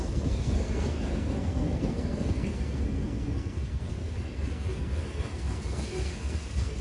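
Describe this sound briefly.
Freight train of covered hopper and tank cars rolling past close by: a steady rumble of steel wheels on the rails, with a few sharp clicks scattered through it.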